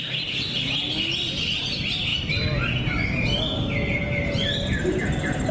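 Many caged green leafbirds (cucak ijo) singing at once: a dense, overlapping chorus of quick chirps and whistled phrases that never pauses.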